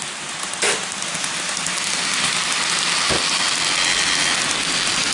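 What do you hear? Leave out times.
N-gauge model train running on the track, heard from a camera car riding on the layout: a steady hiss and rattle of small wheels on rail.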